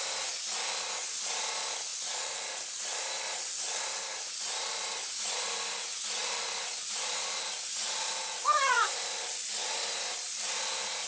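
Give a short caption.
Wagner Control Pro 250M airless paint sprayer spraying paint through its gun tip.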